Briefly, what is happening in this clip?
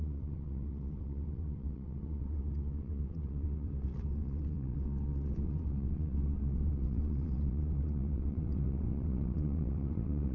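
Cabin noise inside an Airbus A319-131: a steady low rumble of its IAE V2500 engines and the airframe.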